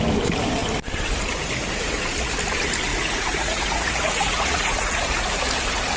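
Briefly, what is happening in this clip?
Stream rushing through a rocky gorge: a steady, even rush of water.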